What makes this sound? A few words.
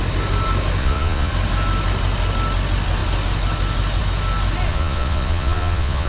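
backup alarm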